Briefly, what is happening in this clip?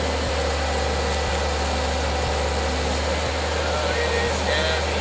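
Excavator's diesel engine running at a steady speed, a constant low drone, while it holds a suspended concrete septic tank.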